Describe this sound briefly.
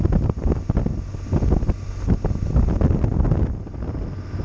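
Wind buffeting the helmet-mounted camera's microphone while riding a BMW R1200GS, with the bike's two-cylinder boxer engine running underneath.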